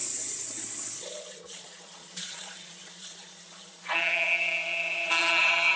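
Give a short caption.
Paint being sprayed onto hanging metal shock-absorber bodies.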